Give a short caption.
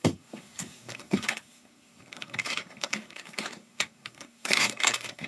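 Hair dryer blowing steadily, drying the wet watercolour paint.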